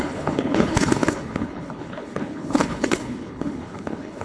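Aerial fireworks bursting overhead: a quick cluster of sharp bangs about a second in and another near three seconds, over a continuous crackle.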